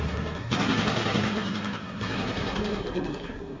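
Dense, rattling, crackling noise with a few falling sweeps as the track's outro fades out. It surges up again about 0.5 and 2 seconds in, then dies away near the end.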